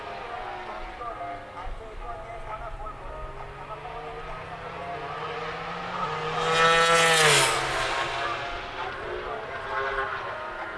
british motorcycle grand prix 2022 ... moto grand prix free practice three ... zoom h4n pro integral mics ... on mini tripod ... plus disco ...